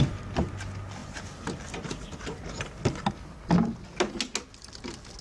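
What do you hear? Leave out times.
Irregular sharp knocks and clicks of wood and metal from a wooden chicken coop's hinged nest-box lid and its metal stay being handled and lifted open.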